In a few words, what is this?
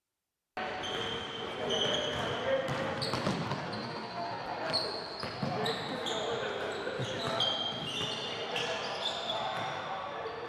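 basketball game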